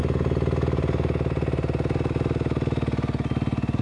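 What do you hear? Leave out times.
Motocross bike engine idling steadily, with fast, even firing pulses and no revving.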